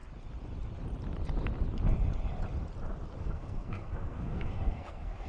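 Wind buffeting the microphone while riding a bicycle, a low rumble that swells about half a second in as the bike gets moving, with scattered small clicks and rattles from the bike over the asphalt.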